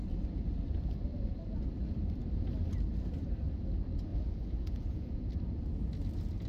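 Airliner cabin noise: a loud, steady low rumble with no rise or fall, and a few faint clicks.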